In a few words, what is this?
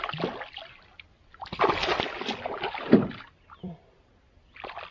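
fish splashing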